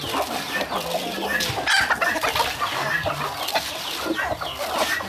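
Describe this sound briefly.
Hens and roosters clucking around a feed basin, over the wet rustling and scraping of hands mixing chopped green feed with paddy rice in a metal basin.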